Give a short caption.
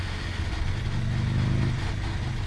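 Motorcycle engine running on the move.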